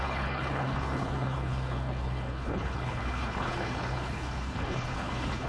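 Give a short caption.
Roadside traffic.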